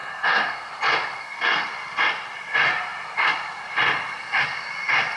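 Exhaust beats of the Virginia & Truckee 4-6-0 No. 25 steam locomotive working its train at low speed: an even chuff-chuff, just under two beats a second.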